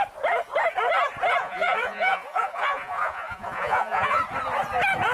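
A pack of boar-hunting dogs yelping and barking excitedly, many short high calls overlapping one another with no break.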